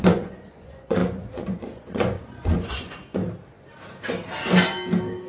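A hand mixing grated paneer and potato filling in a stainless steel bowl: irregular scrapes and light knocks of fingers and food against the metal, with a short ring from the bowl near the end.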